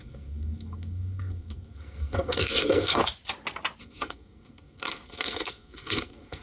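Hands handling a rubber cling stamp and a clear plastic sheet: a low rubbing at first, then bursts of crinkling, peeling and light plastic clicks around two and six seconds in.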